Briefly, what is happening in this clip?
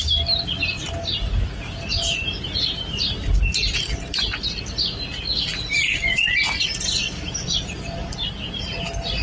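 Small songbirds chirping and singing, many short calls overlapping, with low bumps of handling noise underneath.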